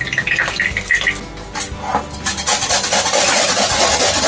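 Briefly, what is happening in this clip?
Fish pieces frying in hot oil in a kadai, a steady sizzle.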